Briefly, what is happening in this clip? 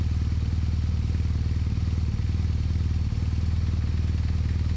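BMW R1200RT's horizontally opposed twin-cylinder engine, breathing through the factory Akrapovič silencer, starting up and settling into a steady idle.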